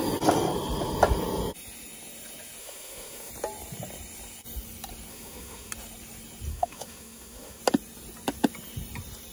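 Scattered light clicks and taps of cooking utensils over a faint steady low hum.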